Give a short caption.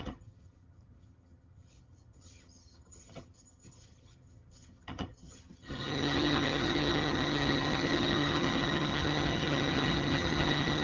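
A few sharp clicks and knocks as the stand mixer's head is handled and lowered.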